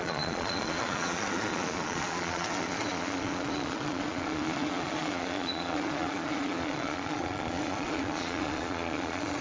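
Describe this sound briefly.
Steady din of track-maintenance machinery: a rail truck's engine and hydraulic power unit running, driving hose-fed hand tools.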